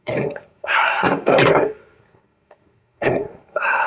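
A few short metallic knocks and clanks, the sharpest about one and a half seconds in, as locking pliers are worked free of a cast iron weight plate and set down on a table.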